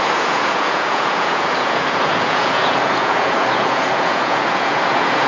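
Steady, even rushing noise with no distinct events, tones or voices.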